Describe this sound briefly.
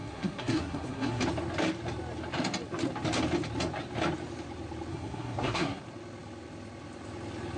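JCB backhoe loader's diesel engine running and revving up several times as the machine works to lift an overturned truck.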